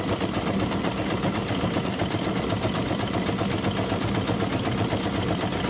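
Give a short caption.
Farmall Cub tractor's four-cylinder engine running steadily under load, driving a grist mill that is grinding corn; a loud, even mechanical din with no breaks.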